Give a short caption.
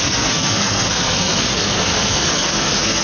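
A steady, even hiss of noise that holds the same level throughout.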